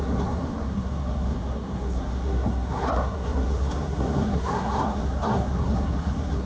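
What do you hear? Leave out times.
Diesel excavator and dump-truck engines running steadily while broken concrete and rock are loaded into a steel dump-truck bed, giving about a dozen irregular clanks and scrapes.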